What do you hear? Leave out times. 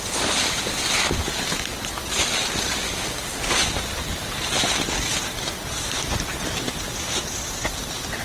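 Footsteps and rustling of leaves and twigs through dense woodland undergrowth.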